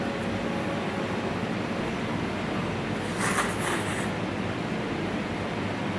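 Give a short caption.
A person slurping and eating spicy instant noodles (Buldak fried noodles).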